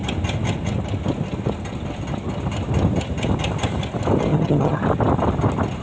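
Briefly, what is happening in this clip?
Fishing boat's inboard engine running with a rapid, even knocking beat.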